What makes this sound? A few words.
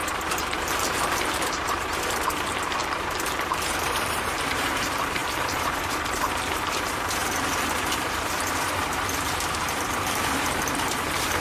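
toy motor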